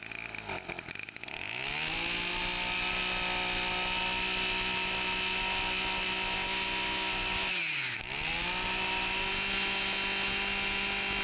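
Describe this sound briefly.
Kioritz (Echo) 24cc two-stroke brush cutter engine idling.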